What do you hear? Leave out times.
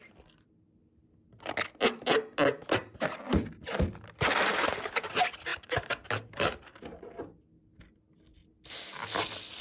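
Slime-filled rubber balloon being squeezed and handled.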